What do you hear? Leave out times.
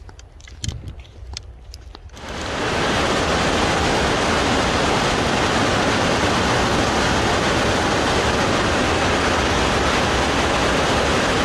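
Waterfall at Burney Falls.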